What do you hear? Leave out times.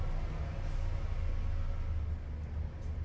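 Cabin sound of an Alexander Dennis Enviro400H MMC hybrid double-decker bus on the move: a steady low drone of drivetrain and road noise.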